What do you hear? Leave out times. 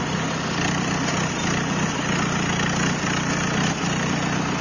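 Mahindra Yuvo 585 tractor's diesel engine running steadily under load, pulling a tine cultivator through hard, dry soil.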